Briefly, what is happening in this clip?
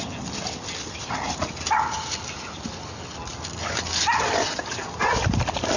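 Cane Corso dogs, a puppy and an adult female, meeting: a few brief dog vocalizations over scuffling movement.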